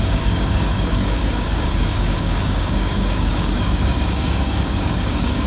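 Gravity-feed airbrush spraying primer, a steady hiss of air and paint mist.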